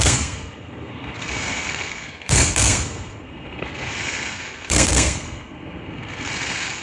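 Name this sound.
fireworks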